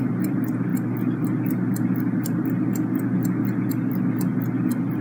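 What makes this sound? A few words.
clock movement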